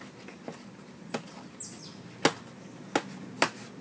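A series of sharp clicks and taps, about six, from a photo frame with glass and backing being handled and pressed down on a cutting mat. The loudest comes about halfway through.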